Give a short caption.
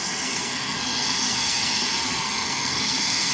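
The turboprop engine and propeller of a Cessna 208 Caravan amphibian floatplane running as it moves on the water.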